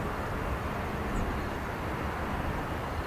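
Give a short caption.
Steady distant rumble of airport ambience with an airliner far off on the runway.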